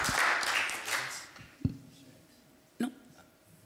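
Audience applause dying away over the first second and a half, then a short thump a little under two seconds in and a click about a second later.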